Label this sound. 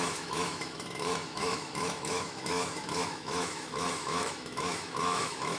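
power tool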